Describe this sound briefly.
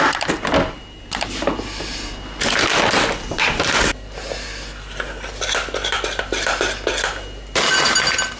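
Dishes and cutlery clattering: scattered clicks, knocks and clinks with a couple of longer clattering stretches.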